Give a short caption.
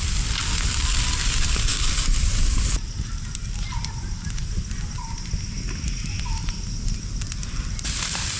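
Food sizzling over an open fire, with the fire crackling in scattered sharp snaps.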